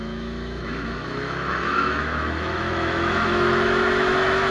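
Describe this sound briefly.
A donk drag car's engine at full throttle, heard from a camera mounted on the car's body.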